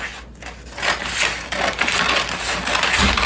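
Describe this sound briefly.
Scissors cutting through wrapping paper in short snips.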